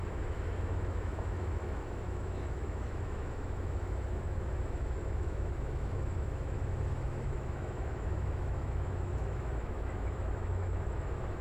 Soundscapes > Urban
250823 100823 PH Harbour from a hill
Harbour from a hill. (Take 1) I made this recording in the morning, from a hill located near the harbour of Calapan city (Oriental Mindoro, Philippines). One can hear the hum of the harbour, with machines and distant voices, as well as insects, birds, and some wind at times. Recorded in August 2025 with a Zoom H5studio (built-in XY microphones). Fade in/out applied in Audacity.